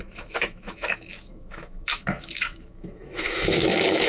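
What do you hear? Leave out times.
Close-miked eating sounds: wet clicking chewing of raw squid and octopus.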